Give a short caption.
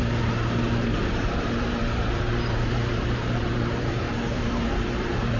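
Steady electric hum of a stationary CPTM electric multiple-unit train with its onboard equipment running, a low drone with a fainter higher tone that comes and goes.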